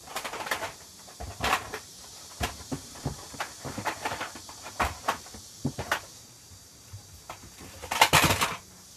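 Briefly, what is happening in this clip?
Plastic cassette tape cases clicking and clattering irregularly as they are handled, lifted out of cardboard boxes and set on shelves.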